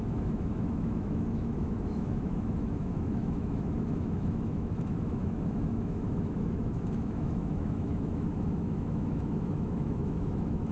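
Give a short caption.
Steady cabin noise inside an Airbus A319 in flight, heard from a window seat over the wing: the low, even drone of the engines and the airflow over the fuselage.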